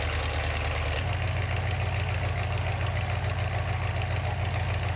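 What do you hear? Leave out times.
A sand-suction dredge boat's engine runs steadily and loudly, with slurry of sand and water rushing from the dredge's discharge pipe. The engine's low tone shifts abruptly a few times.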